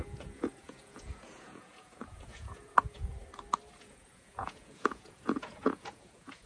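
A lump of natural chalk being bitten and chewed, giving a string of irregular sharp crunches, the loudest about two and a half seconds in. A low rumble comes in right at the end.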